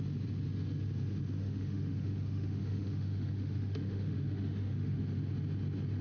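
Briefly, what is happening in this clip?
Cabin drone of an ATR 42-600 turboprop in flight: a steady, loud low hum of the propellers and turboprop engine.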